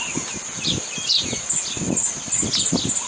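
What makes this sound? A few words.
bird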